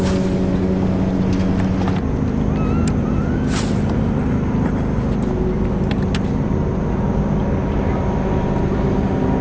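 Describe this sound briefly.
Bass boat's electric trolling motor running with a steady hum.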